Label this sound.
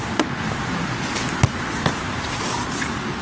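impacts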